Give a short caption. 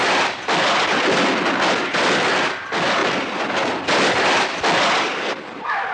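A large Lincoln sedan rolling over on pavement.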